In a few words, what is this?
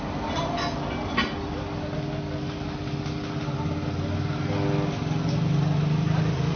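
engine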